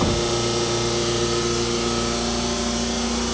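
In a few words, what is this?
machinery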